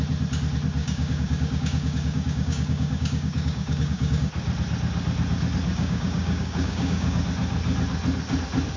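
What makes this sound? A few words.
motorcycle engine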